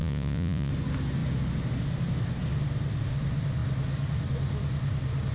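Motorcycle engine idling, a steady low throb.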